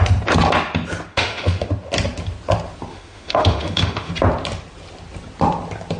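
Plastic measuring cup knocking and clattering against a wooden floor as a dog paws, pushes and gnaws at it: irregular thunks and taps.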